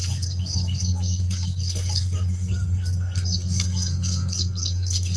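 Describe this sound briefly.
Dry dirt clods crunching and crumbling in bare hands, with powder pouring back onto the pile and an occasional knock of a lump. Small birds chirp in long quick trains through most of it, over a steady low hum.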